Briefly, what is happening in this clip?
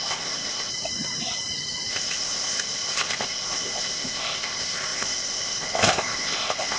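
Steady, high-pitched chorus of insects, with scattered sharp clicks, knocks and scrapes from a stick being worked inside a hardened cement-and-towel flowerpot.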